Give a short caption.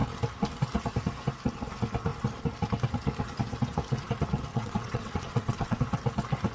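Sweet-and-sour sauce bubbling and crackling in a frying pan as a wooden spatula stirs and scrapes through it, over a steady hum.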